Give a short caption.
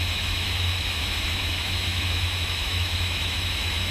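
Single-engine high-wing light airplane in flight: a steady low engine-and-propeller drone under a loud rush of wind.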